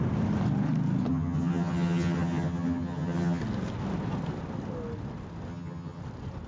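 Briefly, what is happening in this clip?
Road traffic heard from a bicycle.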